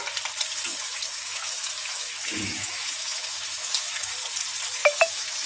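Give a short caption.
Marinated fish pieces shallow-frying in oil in a non-stick pan.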